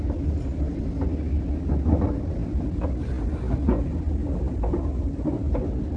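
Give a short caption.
Underground rail station ambience: a steady low rumble and hum from station machinery such as running escalators, with scattered clicks and knocks.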